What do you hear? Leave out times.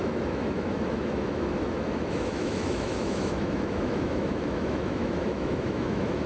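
A train moving through the station with a steady rumble.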